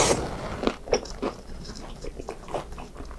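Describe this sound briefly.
A person biting into and chewing crispy fried snack food, with irregular crunchy bites and chewing and a few louder crunches along the way.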